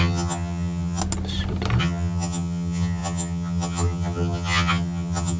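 Irregular clicks of a computer keyboard and mouse in use, over a steady low electrical hum.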